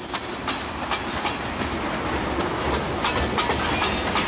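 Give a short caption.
Freight train of tank cars rolling past close by, wheels clicking steadily over the joints of jointed rail, with a faint high wheel squeal now and then.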